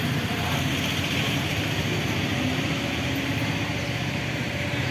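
Steady outdoor background noise: a continuous low rumble and hiss with no distinct event.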